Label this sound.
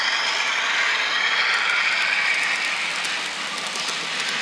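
model train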